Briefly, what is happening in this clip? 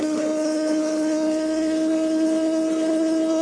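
Cessna 172N's four-cylinder Lycoming engine and two-blade propeller droning steadily in cruise, with rushing wind noise, heard from a camera mounted on the outside of the plane.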